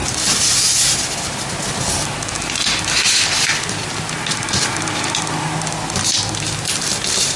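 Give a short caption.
A square of origami paper being folded by hand. It rustles and crinkles, with irregular sharp crackles as the folds are pressed and creased.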